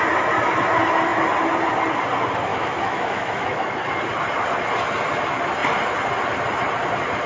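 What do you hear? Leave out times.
Concrete batching plant machinery running: a steady, loud, dense rumble and rattle.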